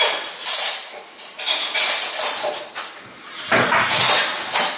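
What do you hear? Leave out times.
Paper napkin rustling as it is unfolded, among irregular clatters and knocks of handling at a dining table set with plates and cutlery.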